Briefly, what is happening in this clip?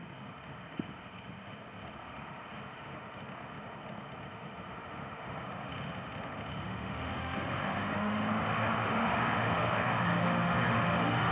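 Cessna 185 Skywagon's six-cylinder piston engine and propeller running at taxi power.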